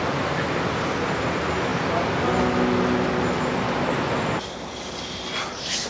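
City traffic noise at night: a steady wash of road noise with a few faint tones in it. It drops suddenly to a much quieter hush about four and a half seconds in.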